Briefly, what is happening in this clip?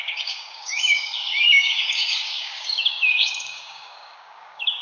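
Several songbirds singing and calling over one another: quick chirps, trills and sweeping whistles, one phrase after another with short gaps, over a steady low background hiss.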